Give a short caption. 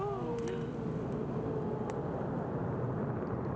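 Delayed sound of a Delta II rocket's engines reaching a distant viewing site after liftoff.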